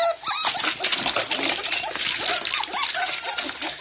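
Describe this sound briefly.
Shih Tzu puppies whining and yipping over and over in short high calls, eager for the bottle held at their pen.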